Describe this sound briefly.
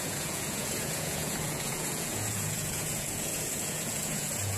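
Steady hiss of background noise.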